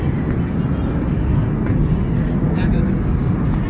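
Steady low rumble of outdoor alley ambience while walking, with faint voices in the background.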